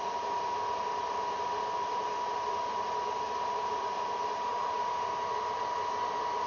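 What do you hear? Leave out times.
Hair dryer blowing steadily, its airflow carrying a high, constant motor whine. It is heating the glass back of a smartphone to soften the adhesive before the back is pried off.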